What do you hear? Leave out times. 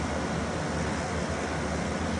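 Engines and propellers of a small turboprop passenger plane heard from inside its cabin: a loud, steady drone with a low hum under it.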